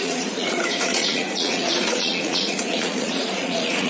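Small birds chirping in a quick repeated series, about three chirps a second, with a couple of light knocks.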